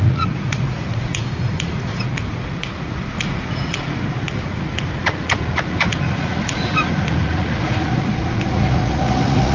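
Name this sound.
parakeet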